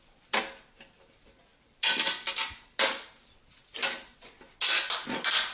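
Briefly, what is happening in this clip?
Metal hand tools clinking as a wrench works the engine mounting bolts on a motorcycle frame: irregular sharp metallic clinks and taps, some in quick clusters, with quiet gaps between.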